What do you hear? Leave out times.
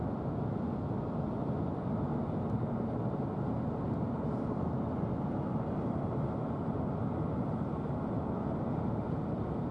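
Steady road noise of a car driving, heard from inside the cabin.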